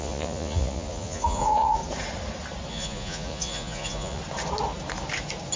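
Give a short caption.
Five-week-old beagle puppies giving a few short, soft yips.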